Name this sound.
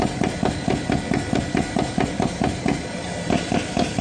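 CNC cutter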